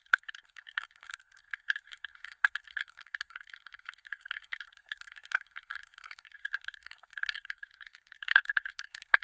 Gáldar, Gran Canaria, underwater calm
hydrophones in the calm creek
Gáldar, Las Palmas, Spain, 25 January, 16:30